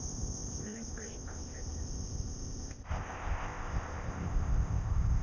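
Outdoor ambient noise: a steady high hiss over a low rumble, with a few faint wavering chirp-like sounds. A little past halfway it cuts abruptly to louder, fuller rumbling noise like wind on the microphone.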